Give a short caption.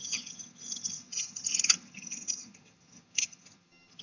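Dried red chili pods crumbled between the fingers into flakes.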